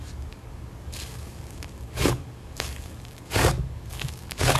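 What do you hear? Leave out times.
Butter slime being pressed flat and stretched by hand.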